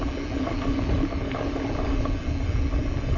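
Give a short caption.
Mountain bike riding along a trail, recorded by a bike-mounted action camera.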